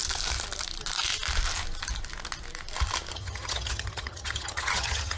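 Foil trading-card pack crinkling and tearing as it is handled and ripped open by hand: a dense run of small crackles, loudest about a second in.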